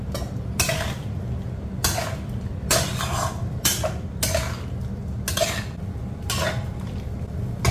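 Spatula scraping and knocking against a kadai while potatoes and peas in masala are stirred: short, irregular strokes about once a second over a faint steady low hum.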